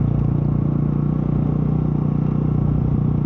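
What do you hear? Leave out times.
Yamaha sport motorcycle's engine running along at road speed.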